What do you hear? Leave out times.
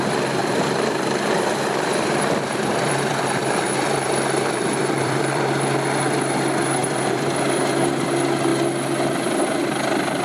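Rescue helicopter hovering and hoisting a rescuer on its winch cable.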